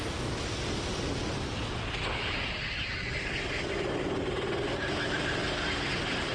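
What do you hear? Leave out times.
Go-kart engine running at racing speed, with a heavy low rumble underneath.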